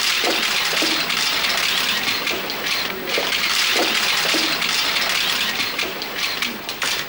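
Rapid, overlapping clicking of many press cameras' shutters and motor drives, with the shuffling and low murmur of the press pack.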